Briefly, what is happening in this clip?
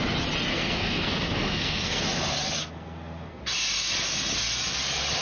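Steady rushing hiss of wind and moving water at a lagoon mouth opening into the surf.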